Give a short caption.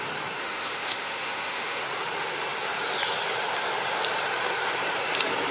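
Steady outdoor ambience: a constant high, thin insect drone over a wide even hiss.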